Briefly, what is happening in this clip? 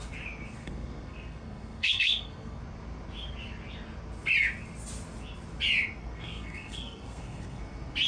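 Red-whiskered bulbuls giving short, bright chirping calls, about a dozen spaced irregularly.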